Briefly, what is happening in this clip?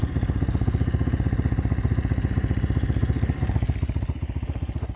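125cc pit bike's single-cylinder four-stroke engine running steadily after winter storage.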